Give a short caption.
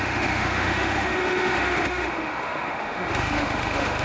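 Massey Ferguson tractor's diesel engine running under load, pulling a trailer fully loaded with sand. The engine speed rises and falls repeatedly.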